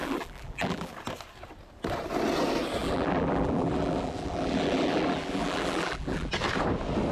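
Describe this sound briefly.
Snowboard sliding and carving down groomed snow: a continuous scraping hiss of the board's base and edges on the snow, under wind buffeting the action camera's microphone, with a few sharp knocks.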